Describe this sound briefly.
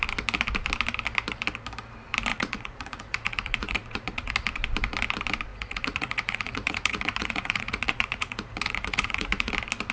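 Custom Ikki68 Aurora R2 mechanical keyboard with lubed Green Jacket tactile switches, an aluminum plate and PBT keycaps, typed on continuously at a steady pace.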